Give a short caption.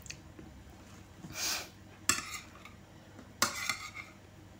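A quiet room with a few short scratchy sounds and light clicks of a pencil on paper and small objects handled on a table.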